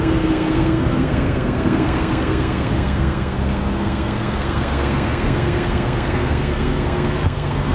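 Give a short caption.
Road traffic at night: cars and vans driving past, a continuous mix of engine and tyre noise.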